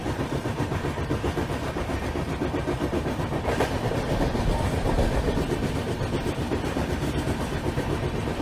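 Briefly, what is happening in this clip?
Passenger train coach running at speed, heard from an open door: a steady rumble and clatter of wheels on the rails.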